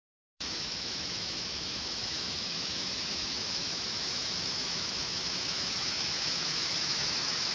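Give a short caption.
Water of a small waterfall rushing and splashing down a rock face, a steady noise.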